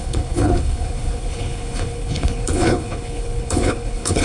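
Rockwell hardness test file drawn across a sewing machine's steel needle bar in several short scraping strokes, the file skating off the surface: a sign the needle bar is harder than that file.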